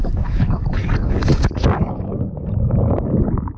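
Wind buffeting the action camera's microphone during a 40-foot cliff jump, then the plunge into the sea about two seconds in, after which the sound goes muffled and dull with the churning of water around the submerged camera.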